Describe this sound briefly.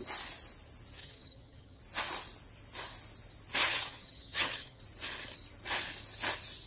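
Steady, high-pitched chorus of insects trilling together.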